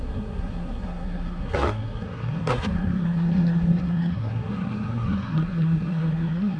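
Small outboard motor running steadily, with two sharp knocks about one and a half and two and a half seconds in, after which the engine runs a little louder.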